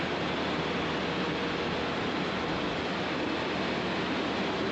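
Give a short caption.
A tractor's diesel engine running steadily, with a faint hum in its noise.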